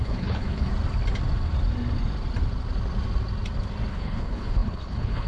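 Steady low rumble of wind and boat noise on a small open fishing boat while a crab-pot rope is hauled in by hand, with a few faint clicks.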